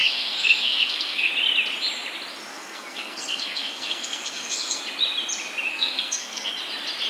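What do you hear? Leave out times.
Hot oil sizzling and crackling in a frying pan as peyaju (onion and lentil fritters) deep-fry, with a steady stream of small, high crackles.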